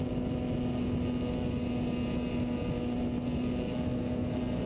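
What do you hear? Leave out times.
Electric motor and propeller of a Parkzone T-28 Trojan RC plane running steadily, heard from a camera mounted on the plane just behind the propeller, over wind rushing across the microphone.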